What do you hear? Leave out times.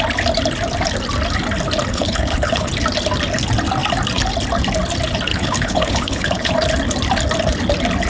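Aquarium water bubbling and trickling steadily, with a constant fine crackle of small bubbles.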